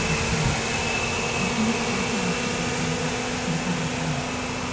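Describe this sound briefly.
2008 Jeep Commander's engine idling with the hood open, a steady low rumble.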